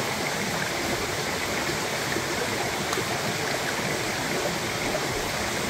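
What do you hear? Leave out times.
Steady rush of a small mountain stream running over rocks, with a couple of faint clicks.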